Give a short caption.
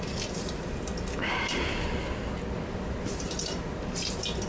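Lemon halves squeezed by hand over a pot of water: juice dripping and splashing into the water in faint, scattered drops.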